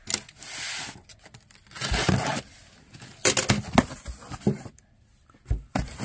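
Packing tape being ripped off a cardboard shipping box and the cardboard flaps pulled open, in several short bouts of tearing and scraping, with a brief pause about four and a half seconds in.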